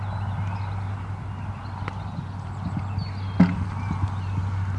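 Pony's hooves cantering on a sand arena, a quick uneven run of soft thuds over a steady low hum. A louder single thump comes about two-thirds of the way in.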